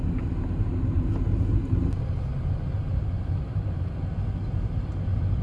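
Car cabin noise while driving slowly: a steady low rumble of engine and tyres on the road.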